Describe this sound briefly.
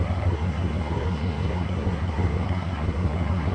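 An engine running steadily with a low, even drone that does not rise or fall.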